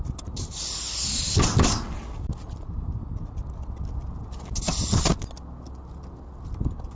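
Asphalt shingles being slid and scraped into place by hand, two rough scraping rushes about four seconds apart, each with a couple of sharp knocks, amid small clicks and taps of handling.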